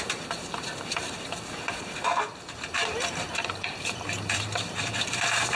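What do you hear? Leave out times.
Scattered light clicks and taps of a screwdriver and small carburetor parts being handled, with a few brief rustles.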